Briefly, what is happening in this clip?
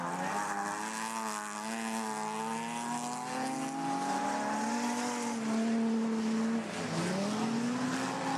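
Pack of standard-class autocross saloon cars over 1600 cc racing on a dirt track, several engines heard at once, revving up and dropping back as they accelerate and shift gears.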